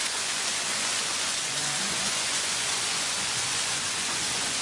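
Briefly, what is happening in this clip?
Heavy rain mixed with small hail falling steadily, an even hiss with no single hits standing out.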